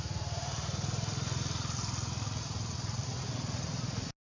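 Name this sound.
motorcycle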